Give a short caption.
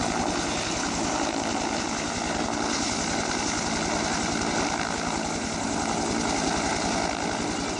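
Rescue helicopter with a two-bladed main rotor hovering and setting down nearby. Its turbine and rotor run loud and steady throughout.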